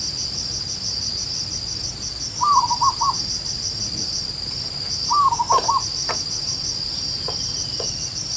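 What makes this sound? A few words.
quail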